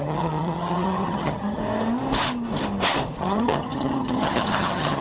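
Renault Twingo R2 rally car's four-cylinder engine heard from inside the cabin, its note rising and falling, with tyres skidding and two hard noisy hits about two and two and a half seconds in as the car goes off and crashes.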